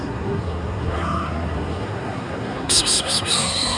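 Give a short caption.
Cat meowing.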